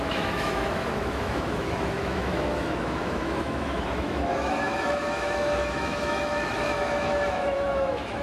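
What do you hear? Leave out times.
Hogwarts Express replica steam locomotive sounding its whistle.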